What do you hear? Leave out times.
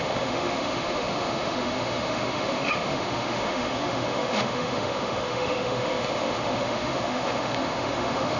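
Sparx automatic skate sharpener running, its grinding wheel grinding along a steel skate blade with a steady whirring grind. A few short sharp clicks sound over it.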